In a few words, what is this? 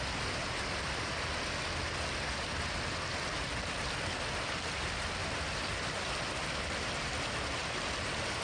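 river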